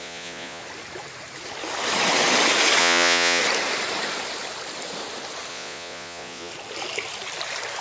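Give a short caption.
Ocean surf.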